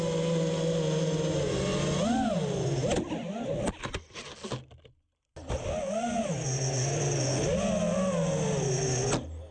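FPV quadcopter's brushless motors and propellers whining, the pitch rising and falling with the throttle. It happens in two stretches that each start abruptly; each one ends in a few scattered knocks as the quad crashes and the motors die away.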